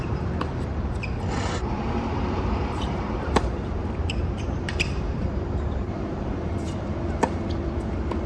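Tennis ball being hit back and forth with rackets during a rally on a hard court: a string of short, sharp pops. The two loudest come about four seconds apart, with fainter hits and bounces between them, all over a steady low outdoor rumble.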